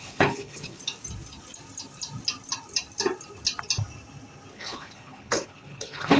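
Metal spatula clicking and scraping against a metal pressure cooker pot as cooked chana dal is scooped out into a kadai: a quick run of light ticks, then a few louder knocks as the dal is stirred into the masala.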